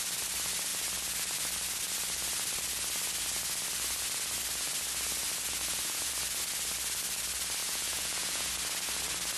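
Steady hiss with a faint low hum: the blank sound track of an old videotape transfer, no program audio.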